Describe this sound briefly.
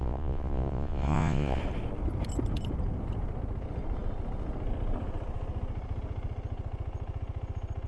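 KTM 390 Adventure's single-cylinder engine running under way on a rough dirt track, with a fast even pulse.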